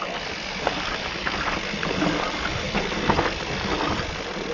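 Mountain bike riding a dirt singletrack: tyres rolling over the trail and the bike clattering over bumps, with many short knocks and rattles over a steady rush of wind on the microphone.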